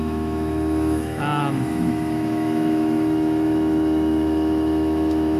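CNC mill running steadily with a multi-tone whine as a 3/16 in five-flute corner-radius end mill slots full width through 8670 carbon alloy steel at about 4,960 rpm, 20 inches a minute and 60 thou depth of cut.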